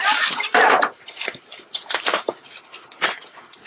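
Handling noises: a short rustle, then a few scattered sharp clicks and taps as the solar maintainer's cord and small plastic parts are moved about.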